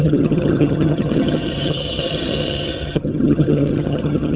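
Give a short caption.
A scuba diver breathing underwater through a regulator.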